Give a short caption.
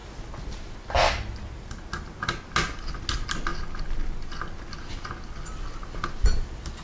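Small screwdriver clicking and scraping against the screws that hold the fan onto a graphics card's heatsink.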